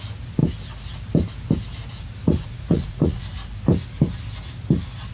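Dry-erase marker writing on a whiteboard: a string of short, separate strokes, roughly two a second at an uneven pace.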